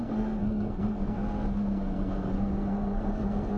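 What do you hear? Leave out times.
Peugeot 106 Rallye's four-cylinder engine heard from inside the cabin, held at high revs under hard acceleration, its pitch climbing slowly through each gear and dipping briefly at gear changes several times.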